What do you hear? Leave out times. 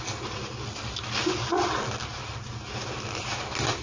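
Rustling and scratchy handling noises as a cloth cap is pulled and adjusted over braided hair.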